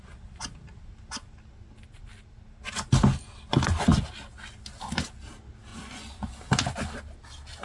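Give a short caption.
Irregular thumps and scrapes from a large African bullfrog (pixie frog) shifting and lunging against the floor of a plastic enclosure while a giant centipede lies across its back.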